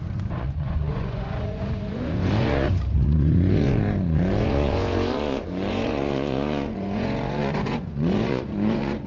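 Formula Offroad hill-climb buggy's engine revving hard, its pitch rising and falling again and again as the driver works the throttle, with brief lifts off the throttle near the end.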